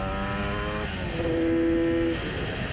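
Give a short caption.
Yamaha RD350 two-stroke parallel-twin, newly fitted with CNC-machined performance cylinder heads, accelerating through the gears. Its pitch climbs and drops at each shift, holds a steady note while cruising.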